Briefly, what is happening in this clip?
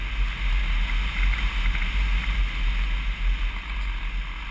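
Dynam Hawk Sky RC plane's electric motor and propeller whining at a steady high pitch under power.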